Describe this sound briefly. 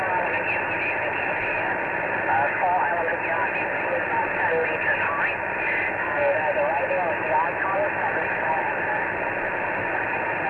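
A distant station's voice received over 11-metre CB radio from England, a long-distance skip contact. It is faint under a steady hiss of band noise and comes through the radio's speaker.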